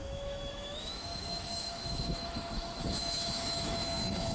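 Twin 70 mm electric ducted fans of an RC Boeing 737 MAX 8 model throttling up for the takeoff roll. Their high whine rises in pitch about a second in, then holds steady while the loudness keeps building, over a low rumble.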